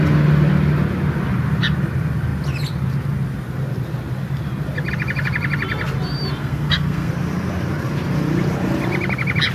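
Sooty-headed bulbuls calling. A few short chirps lead into a fast rattling chatter about five seconds in, roughly a dozen notes in under a second, with a shorter rattle near the end. This is the 'nyrecet' chatter of a male and female in breeding condition.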